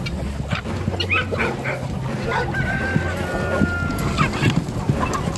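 A flock of roosters and hens clucking and calling as they feed, with one long rooster crow about halfway through and another call near the end.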